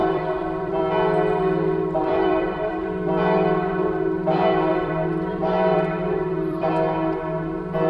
dortmund, schwarze brüder street, church bells
church bells of the probstei church in the evening followed by sounds of children playing on the nearby city playground
soundmap nrw - social ambiences and topographic field recordings